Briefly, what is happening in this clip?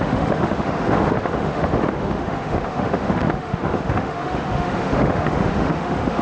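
Open-sided amphibious duck boat (a WWII-era DUKW) driving on a dirt trail: engine running under steady wind and road noise.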